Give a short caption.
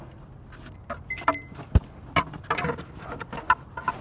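Hand tools working on an engine: a ratchet clicking and wrenches and sockets clinking on metal as bolts are undone.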